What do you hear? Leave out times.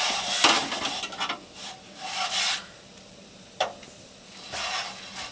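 A trowel scraping and tapping as wet cement render is spread on a block wall: irregular rasping scrapes broken by sharp clicks.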